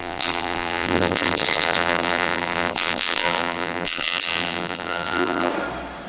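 Ratchet wrench and steel socket on a busbar joint's double-head shear stud: a few sharp metallic clicks and clinks in small clusters, some ringing briefly, as the stud is tightened until its outer head shears off.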